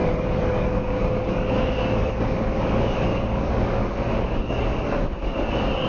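Honda SH150i scooter's 150 cc single-cylinder engine pulling hard at speed, around 100 km/h. A steady drone holds nearly level, edging up slightly and easing off near the end. It is heard under heavy wind rush.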